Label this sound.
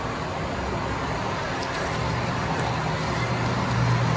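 engine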